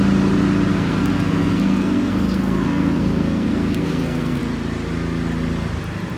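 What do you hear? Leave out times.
Low motor hum made of several steady tones that shift in pitch now and then.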